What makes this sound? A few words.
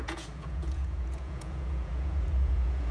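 rumble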